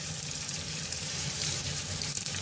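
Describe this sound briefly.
Eggs frying in hot oil in a small frying pan on a gas hob.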